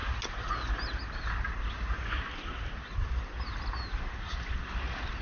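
Low, gusty rumble of wind on the microphone, with small birds giving thin, high chirps and calls scattered throughout. A single sharp click comes about three quarters of half a second in.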